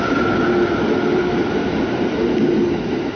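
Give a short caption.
JR E657 series limited-express electric train pulling out along the platform.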